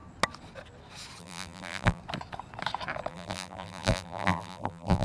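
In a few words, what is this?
knocks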